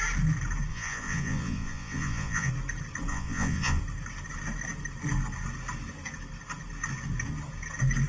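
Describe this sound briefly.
Gusty low wind rumble on the microphone aboard a small boat on the water.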